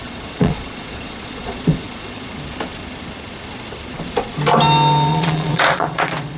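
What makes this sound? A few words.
acoustic guitar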